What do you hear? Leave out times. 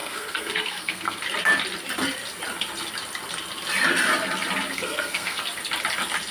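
Chicken pakodi deep-frying in hot oil in a kadai, a steady sizzle, with a metal slotted spoon stirring the pieces.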